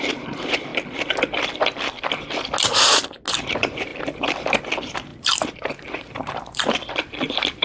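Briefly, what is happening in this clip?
Close-miked bites into and chewing of a Burger King Quattro Cheese burger with its toasted mozzarella-topped bun: crunchy, crackly bites and wet chewing.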